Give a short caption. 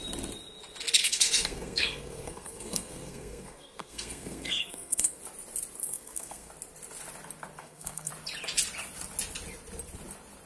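Caged budgerigars chirping and squawking in short, irregular high-pitched bursts, with wings flapping as they move about the wire cage.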